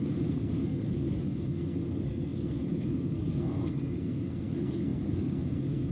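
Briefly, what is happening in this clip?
Steady cabin noise of a Southwest Boeing 737 jet airliner during descent: jet engines and airflow heard from inside the cabin as an even, loud low rumble with a fainter hiss above it.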